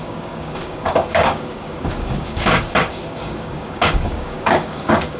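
Wooden knife-holder pieces knocked and set down on a wooden workbench: about seven sharp knocks, some in quick pairs.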